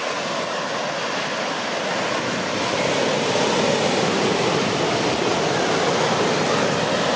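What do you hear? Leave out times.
Red Bull MBB Bo 105 helicopter's turbine and rotor noise heard from a distance as a steady rushing wash.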